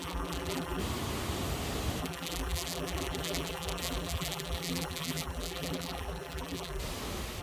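Steady rush of water pouring over a river weir, with wind buffeting the microphone.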